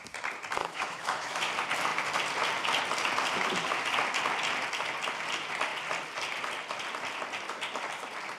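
Audience applauding: many people clapping at once, starting suddenly just after the start and thinning out near the end.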